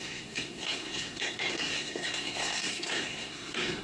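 Irregular clicks, snaps and rustles of packaging as a smartwatch and its strap are pulled free of a black box insert, with several sharp clicks spread through it.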